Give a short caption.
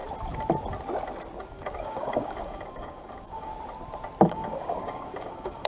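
Small waves lapping and slapping against the plastic hull of a Lifetime Tamarack sit-on-top fishing kayak, with a few sharp knocks.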